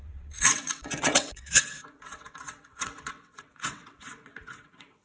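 Ratchet with a socket extension clicking as the bolts of a motorcycle fuel-filler cap are turned, with sharp irregular clicks and metal knocks, loudest in the first two seconds. A low hum cuts off less than a second in.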